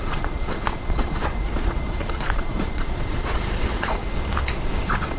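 A person chewing a mouthful of creamy chicken pasta, mouth closed: faint, irregular wet clicks and smacks of the mouth and tongue.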